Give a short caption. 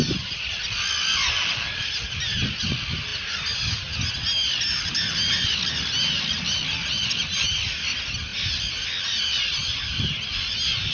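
A large flock of black terns calling continuously as they hunt midges on the wing, many short, harsh, high calls overlapping into a dense chorus.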